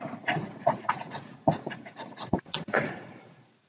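Felt-tip marker writing on paper: a faint run of short, irregular scratching strokes as letters are drawn, the sharpest stroke about three seconds in, then the writing stops just before the end.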